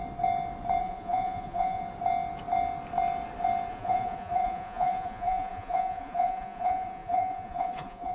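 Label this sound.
train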